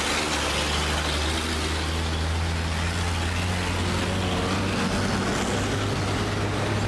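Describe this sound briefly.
Busy city street traffic: vehicle engines running steadily.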